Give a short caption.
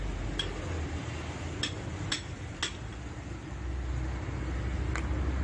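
Sharp metallic clinks of a steel rod knocking against the balls and cage inside a greasy drive-shaft CV joint as it is worked apart.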